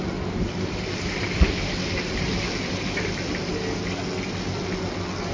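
Shrimp cakes deep-frying in a wok of hot oil: a steady hissing sizzle that swells about a second in. A single sharp knock comes about one and a half seconds in.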